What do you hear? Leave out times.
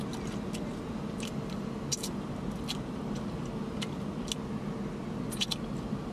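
Crispy fried chicken being eaten: scattered sharp crunches and mouth clicks over a steady low hum of the car and street traffic.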